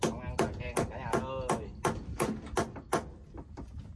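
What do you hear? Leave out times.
Hand tool striking oyster shells against a wooden plank to crack them open.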